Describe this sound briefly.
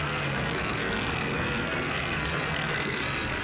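Micro quadcopter's electric motors and propellers buzzing loudly, their pitch drifting up and down with throttle changes over a dense rushing noise, heard through the quad's own onboard camera.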